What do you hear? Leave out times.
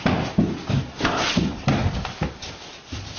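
Quick footsteps thudding on a hardwood floor, an irregular run of knocks.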